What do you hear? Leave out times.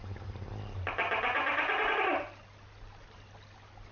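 Tokay gecko calling.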